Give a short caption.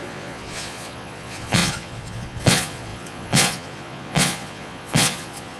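A hand tool chopping into soil and roots at the base of a small tree.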